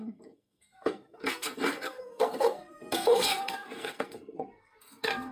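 Steel ladle scraping and clinking against a metal pot as mushroom pieces are stirred: a string of irregular strokes, with a short pause about half a second in.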